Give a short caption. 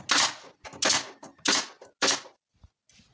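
Pneumatic brad nailer firing brads into plywood, each shot a sharp bang with a short puff of air.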